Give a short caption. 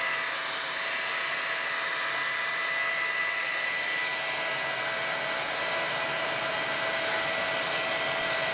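Handheld hair dryer running steadily: a loud rush of air with a constant whine. It is heating a vinyl motorcycle sticker to soften the adhesive so the sticker can be peeled off.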